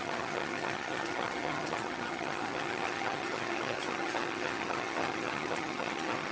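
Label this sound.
machinery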